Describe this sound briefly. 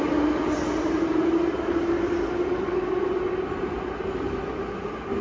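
81-718/719 metro train under thyristor-pulse traction control, its whine climbing slowly and steadily in pitch over a running rumble, typical of the train accelerating.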